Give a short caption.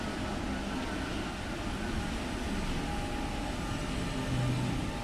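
Lyon MPL75 rubber-tyred metro trains running through the station, a steady rumble throughout.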